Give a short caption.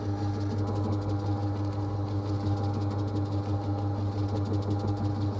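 Electric bowling-ball spinner motor running with a steady hum while an abrasive pad rubs against the turning ball.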